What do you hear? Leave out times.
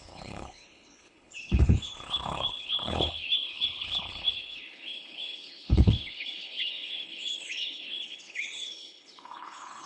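Rapid runs of high, bird-like chirping and twittering calls.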